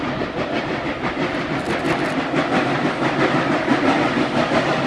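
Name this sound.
steam locomotive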